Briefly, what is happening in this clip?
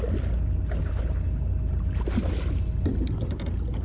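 A hooked striped bass being handled at the side of an aluminum jon boat: short bursts of splashing and knocking come and go over a steady low rumble.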